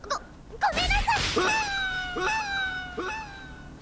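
An anime character's long, high-pitched drawn-out wail, sliding slowly down in pitch with a few brief wobbles, heard faintly.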